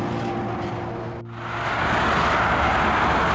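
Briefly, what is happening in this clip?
Scania trucks passing on a motorway: a steady rush of tyre and engine noise.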